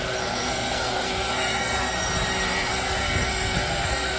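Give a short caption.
Handheld heat gun running steadily, blowing hot air over a wet resin pour, with a faint steady hum under the rush of air.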